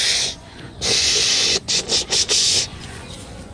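A person hissing sharply at a puppy to scold it: a long hiss, a second one, then several short quick hisses, a correction for urinating indoors.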